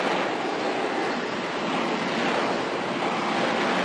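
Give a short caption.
Steady hiss of room tone: an even, unbroken noise that swells and fades slightly, with no distinct events.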